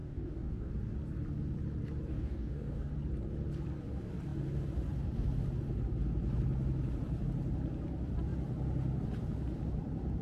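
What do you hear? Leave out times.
Motorboat engine running steadily: a low, even hum.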